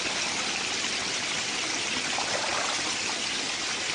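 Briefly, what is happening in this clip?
Steady splashing of water pouring from an inlet pipe into a fish tank, with occasional louder splashes.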